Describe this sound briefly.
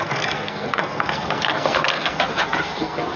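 A hinged wooden window panel on a barn being lifted open by hand.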